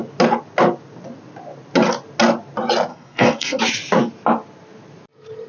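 Metal spoon stirring and scraping thick frying tomato masala against the sides of a metal pot, in quick strokes about two to three a second that stop about four and a half seconds in.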